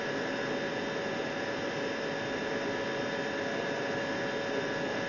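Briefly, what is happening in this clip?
A BMW TwinPower Turbo petrol engine running at a steady speed on a test-cell stand.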